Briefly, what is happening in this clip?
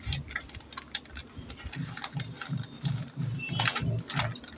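Plastic courier mailer bag crinkling as it is handled on a table, with light clicks and soft knocks.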